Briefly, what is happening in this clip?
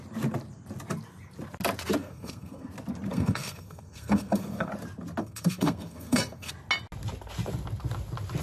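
A wooden crate on a wooden pallet is dragged across a concrete floor with a steel hook, giving irregular scrapes, knocks and rattling clatter.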